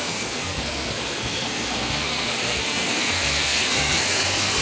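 Small waterfall: thin streams of water falling over a rock ledge onto rocks, a steady close rush of water that grows a little louder in the second half.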